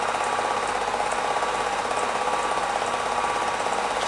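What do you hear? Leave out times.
Steady mechanical whirring and rattle of a running 8mm film projector, with a constant hum and occasional faint ticks.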